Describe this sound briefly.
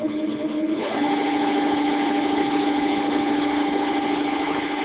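Richpeace multi-head computerized sewing and perforation embroidery machine running, its needle heads stitching and perforating with a steady mechanical hum.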